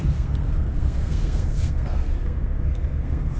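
Low, steady rumble inside a Chevrolet pickup's cab as it is driven slowly: engine and road noise.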